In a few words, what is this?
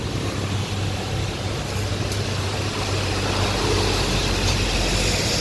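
engine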